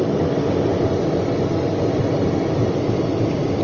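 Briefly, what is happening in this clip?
Jet airliner's engines running, heard from inside the cabin as the plane rolls on the ground: a steady rumble and rushing noise.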